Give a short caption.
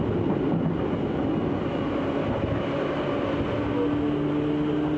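Tokyu 8500 series electric train pulling away from a station, heard from inside the car.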